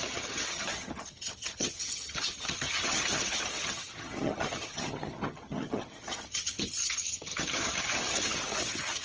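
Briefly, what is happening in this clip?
Thick blocks of powdery gym chalk crushed and crumbled by hand: an irregular run of soft crunches and sharp snaps, with loose powder sifting and pattering down.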